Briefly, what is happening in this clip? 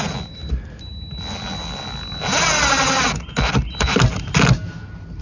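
Cordless impact driver driving a self-tapping screw through the plastic flange of a solar cable entry housing into the RV roof. It runs in short bursts with a high whine.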